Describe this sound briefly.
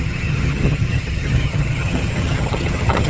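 Mountain bike rolling fast down a dirt singletrack: steady wind buffeting on the microphone over the low rumble of the tyres, with occasional knocks and rattles from the bike over bumps.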